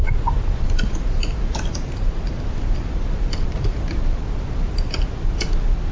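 Computer keyboard keystrokes: faint, irregular clicks, some in quick runs of two or three, as a line of code is typed.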